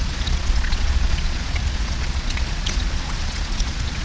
Berlin, Alt-Friedrichsfelde, Dreiecksee - train junction, pond ambience
22:33 Berlin, ALt-Friedrichsfelde, Dreiecksee - train triangle, pond ambience
Deutschland, 29 August 2021, 22:33